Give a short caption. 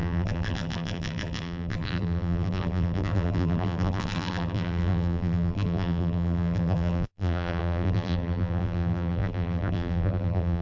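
Steady low workshop rumble.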